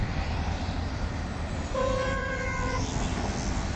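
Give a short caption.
Steady rumbling roar of a jet airliner on approach mixed with street traffic.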